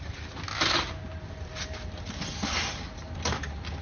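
Plastic clicks, knocks and scrapes from a laser printer being handled and tipped up. There is a short scrape about a second in, a longer one around the third second, and a sharp click, the loudest, about three and a half seconds in.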